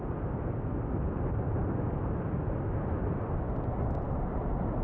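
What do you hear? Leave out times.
Basaltic lava fountaining from the Fagradalsfjall eruption vent.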